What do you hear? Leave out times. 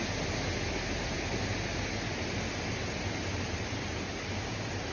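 Water pouring over a low weir and churning below it: a steady, even rush.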